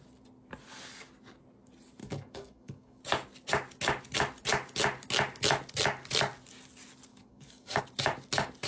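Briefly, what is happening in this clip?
A kitchen knife slicing an onion on a plastic cutting board.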